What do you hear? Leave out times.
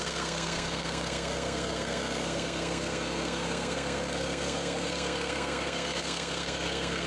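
Beechcraft A36 Bonanza's six-cylinder piston engine and propeller running steadily at taxi power.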